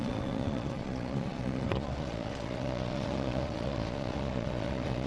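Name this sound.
vehicle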